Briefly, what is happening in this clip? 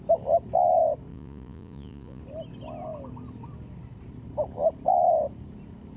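Spotted dove cooing.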